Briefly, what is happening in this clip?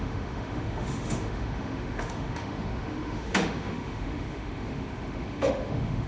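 Braun Skin i·Expert IPL 7 handset firing a test flash.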